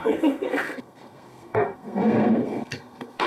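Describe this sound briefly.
Glass clinks and knocks of a whiskey bottle and a tasting glass on a wooden tabletop, three sharp ones in all, with a short rustle between the first two.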